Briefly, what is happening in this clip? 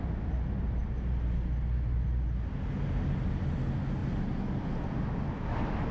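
Steady low engine rumble and road noise of a vehicle driving through city traffic.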